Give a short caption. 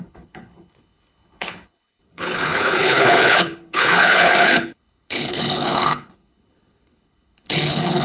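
A saw file rasping across the teeth of a dovetail saw in about nine single strokes, in groups of one to three with pauses between.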